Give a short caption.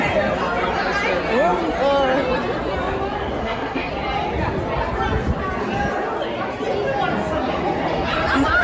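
Indistinct chatter of several people talking at once, with overlapping voices and no clear words, in a large hall.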